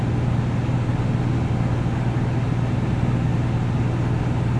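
Steady low hum with an even hiss over it: constant background room noise.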